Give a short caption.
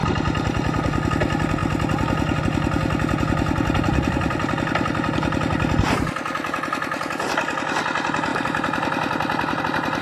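Kubota RT120 walking tractor's single-cylinder diesel engine running steadily under load as it pulls its cage wheels through a muddy rice paddy.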